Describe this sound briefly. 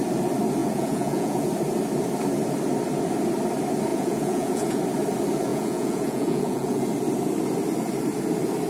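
Electric grape crusher-destemmer running steadily as grapes are fed into it, its motor and drum making a constant loud noise.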